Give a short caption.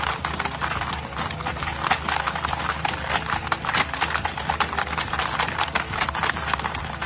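Hungry Hungry Hippos plastic board game being played: the hippo levers and jaws clack rapidly and without letup.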